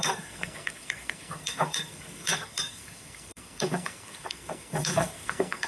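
A metal spoon stirring in a small glass bowl, clinking and scraping against the glass at an irregular pace, as potassium hydroxide lye is mixed with acid slurry.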